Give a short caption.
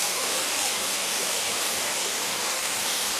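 Waterfall's falling water rushing steadily: an even, unbroken noise.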